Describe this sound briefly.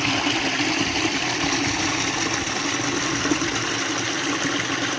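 Stream water rushing and splashing through a narrow rock channel into a pool: a steady rushing noise.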